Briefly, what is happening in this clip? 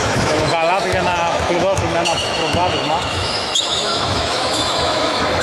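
A basketball bouncing on a hardwood court amid players' voices and shouts, echoing in a large domed hall.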